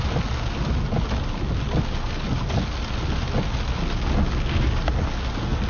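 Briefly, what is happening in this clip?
Rain falling on a moving car's roof and windshield, heard from inside the cabin, over the steady low rumble of the car and its tyres on the wet road.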